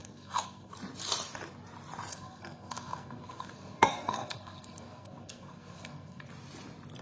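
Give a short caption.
A metal spoon clinking and scraping on a ceramic plate, mixed with chewing and the crunch of a fried cracker being broken up and eaten.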